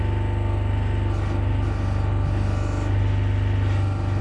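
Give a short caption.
Wool press hydraulic pump unit running with a steady hum, its note wavering a little as the control valve is worked to run the freshly rebuilt rams up and down and bleed the air out of the system.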